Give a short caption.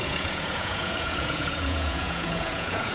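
2010 Mazda CX-7's 2.3-litre turbocharged four-cylinder engine idling steadily, heard close in the open engine bay.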